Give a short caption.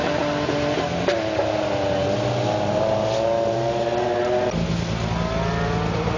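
Rally car engines.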